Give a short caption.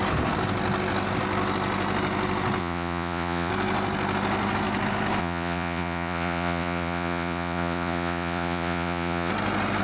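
Tractor's diesel engine running steadily as it pulls a heavy-duty 48-blade Gomadhi rotavator, whose spinning blades churn through the soil with a steady noisy rush over the engine's even drone.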